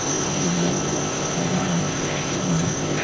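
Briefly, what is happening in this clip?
Steady low electrical hum with hiss, a recording's room tone, with a few faint light clicks of small parts being handled.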